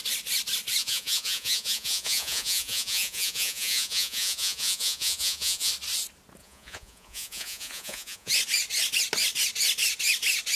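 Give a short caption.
A detailing brush scrubbing wet, foamed iron fallout remover over the face of an alloy wheel, agitating it to lift brake dust.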